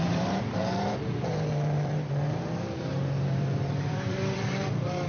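Engines of a pack of speedway streetcars racing on a dirt oval, several engine notes overlapping, revving up and easing off in turn as the cars circle the track.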